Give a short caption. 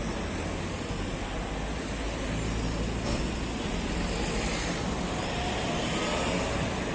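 Road traffic: cars driving past, a steady rumble of engines and tyres.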